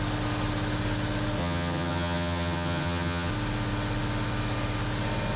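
Mobile crane's diesel engine running steadily at a constant pitch, a low even drone with a steady hum above it.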